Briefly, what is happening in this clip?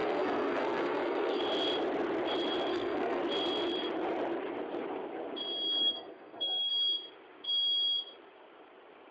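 A submarine's diesel engine running loudly.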